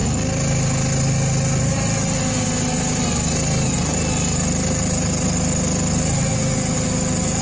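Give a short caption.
Small engine of a home-made wheel loader running steadily under working load as it pushes and lifts snow.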